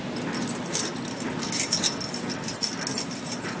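Irregular clicks and rustling from calves and a kitten moving about in a hay-bedded pen, with light clinking of metal.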